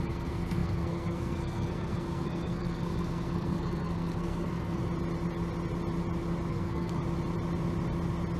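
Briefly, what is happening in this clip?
Caterpillar C7 7.2 L inline-six turbo diesel of a Chevrolet C8500 bucket truck idling, with a steady hum over the engine note.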